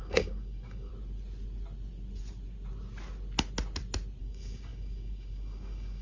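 Hands handling a plastic fashion doll and its dress: one sharp click about half a second in, then a quick run of four small clicks about three and a half seconds in, with soft rustles between, over a steady low hum.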